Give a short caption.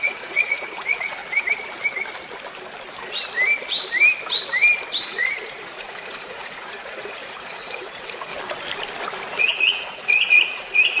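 Water pouring from a culvert pipe into a shallow channel, a steady rushing flow. Over it a bird calls in four bouts of short repeated chirps, the loudest sounds here.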